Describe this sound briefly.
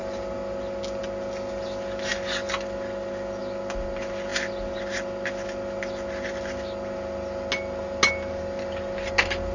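Glassware being handled: scattered clinks and taps.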